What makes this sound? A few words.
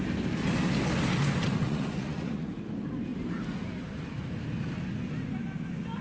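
roller coaster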